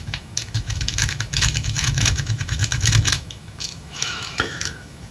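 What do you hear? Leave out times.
A worm rake scrubbed quickly in and out of a six-pin brass euro cylinder lock, a rapid run of faint metallic clicks and scratches as it bounces the pins, raking to get the pins moving.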